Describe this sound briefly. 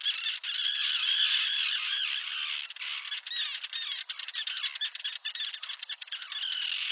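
A common tern colony calling: many high, harsh calls overlapping.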